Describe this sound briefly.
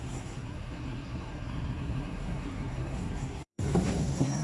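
Rear-loading garbage truck running, its diesel engine and hydraulic compactor working.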